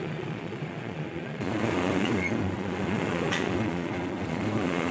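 Kerupuk slicing machine running, its circular blade cutting through logs of cracker dough: a steady mechanical running noise that gets louder about one and a half seconds in.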